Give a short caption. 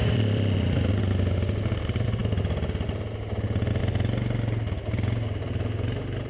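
Dirt bike engine idling steadily, close to the microphone.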